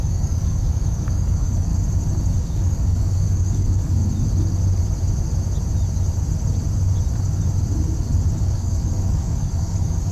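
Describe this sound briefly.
A steady, high-pitched insect chorus that never lets up, over a constant low rumble.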